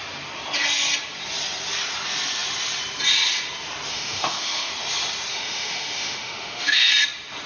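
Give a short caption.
Automated window-profile machining centre running: a steady mechanical noise broken by about seven short, loud hissing bursts.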